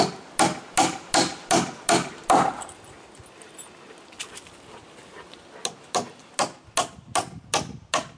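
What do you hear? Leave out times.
A hammer driving nails into the spruce (white deal) rails of a wooden gate, pinning the mortise-and-tenon joints.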